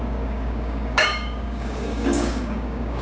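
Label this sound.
frying pan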